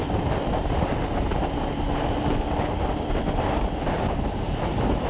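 Motorcycle cruising on the open road: wind rushing over the microphone with the engine running steadily beneath it, a faint even hum held through the middle.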